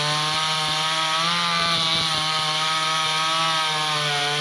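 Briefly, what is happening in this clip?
Two-stroke petrol chainsaw running at full throttle with its chain cutting through a mango tree trunk.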